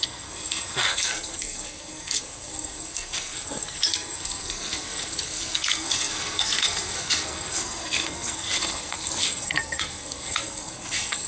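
Steady high-pitched insect chirping as background ambience, with scattered light clicks and knocks throughout.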